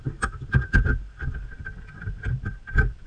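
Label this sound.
wrench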